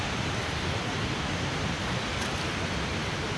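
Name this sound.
waterfall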